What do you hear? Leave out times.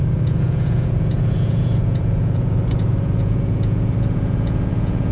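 A semi-truck's diesel engine drones steadily inside the cab under engine braking (Jake brake) on a downhill grade. The engine brake is not holding the truck's speed back.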